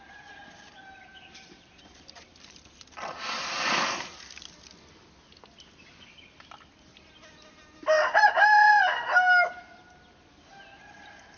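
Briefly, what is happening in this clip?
Rooster crowing.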